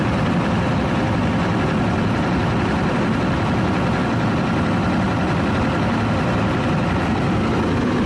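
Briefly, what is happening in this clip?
Scania R580 truck's V8 diesel engine running steadily and loudly at a constant speed.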